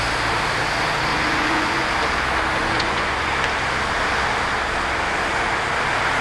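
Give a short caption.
Steady road traffic noise with a low engine hum underneath that shifts in pitch a few times.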